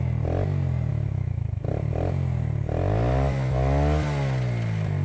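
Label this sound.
motorcycle engine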